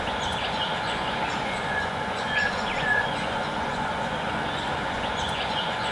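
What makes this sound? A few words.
ambience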